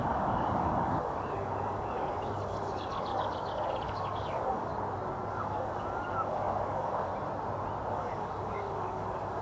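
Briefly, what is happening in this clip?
Outdoor spring ambience of wild birds chirping and singing over a steady rushing background.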